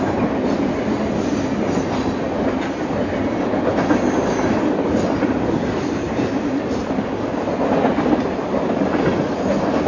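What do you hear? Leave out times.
Freight train of tank cars, covered hoppers and boxcars rolling past close by: steel wheels clicking over the rail joints over a steady rolling rumble that swells and eases as the cars go by.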